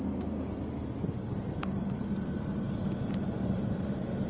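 Car engine running steadily at low speed, heard from inside the vehicle's cabin, with a few faint clicks.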